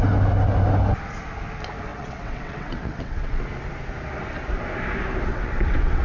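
A steady low engine hum that cuts off abruptly about half a second in, leaving a quieter background with a few light clicks; a low rumble rises again near the end.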